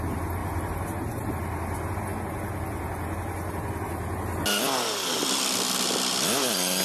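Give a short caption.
Diesel engine of a Mercedes-Benz logging truck running steadily as it drives slowly on a snowy road, with a deep low hum.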